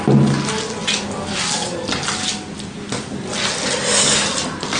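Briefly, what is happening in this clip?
Fingers squishing and mixing cooked rice with curry on a steel plate, giving soft wet, sticky sounds with small clicks.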